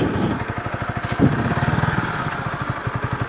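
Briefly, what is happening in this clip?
An engine idling with a steady, rapid low pulsing.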